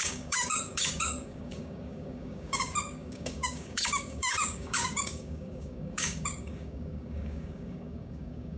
Sound effects > Objects / House appliances
Dog playing with a squeaky toy. Sounds like body movement and gas boiler in the background. iPhone 15 Pro video recordings extracted via Audacity 3.7.5.